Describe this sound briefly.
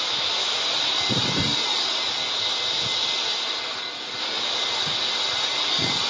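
Stick vacuum cleaner running with a steady high whine as its floor head is pushed back and forth over carpet.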